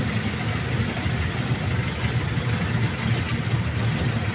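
Vehicle engine running with road noise, a steady low rumble while travelling.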